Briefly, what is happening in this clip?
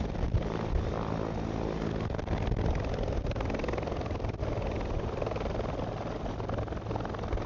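Fire-department helicopter flying low and coming in to land: a continuous, loud rotor and turbine noise.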